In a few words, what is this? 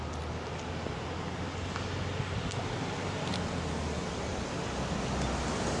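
car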